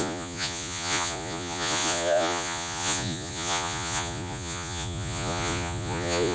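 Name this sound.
mud splashing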